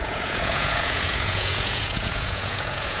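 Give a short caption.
A short pitched sound.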